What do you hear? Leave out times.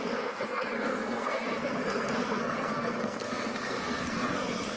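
Traxxas Hoss 3S brushless RC monster truck driving hard across gravel.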